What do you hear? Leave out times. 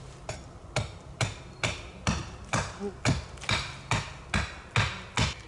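Hatchet chopping into a thin standing sapling.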